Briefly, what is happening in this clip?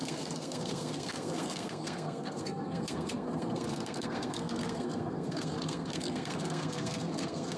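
Car interior noise while driving.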